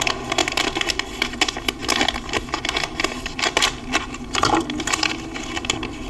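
Thin plastic candy wrapper crinkling as a Korean jelly candy is pulled out of its package by hand, a dense run of crackles that thins out near the end.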